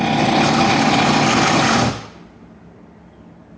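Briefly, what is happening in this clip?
A sleeping person snoring heavily.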